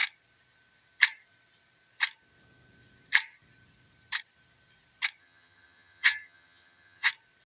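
Clock ticking at about one tick a second, with a faint steady high tone underneath.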